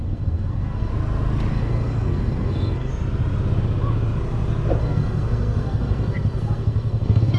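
Motorbike engine running close by amid street noise, getting louder about seven seconds in, with a steady high tone lasting about a second near the end.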